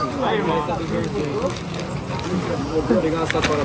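Indistinct background chatter of several voices, quieter than close talk, with a few light clicks near the end.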